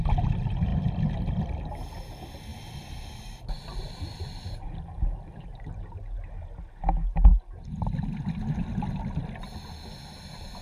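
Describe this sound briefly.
A scuba diver breathing on a regulator underwater.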